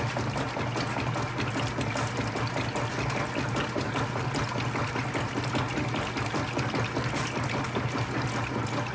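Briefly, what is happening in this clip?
Mid-2000s GE WCSR2090D2WW top-load washer agitating a large load: water sloshing and splashing around the clothes over a steady low motor hum.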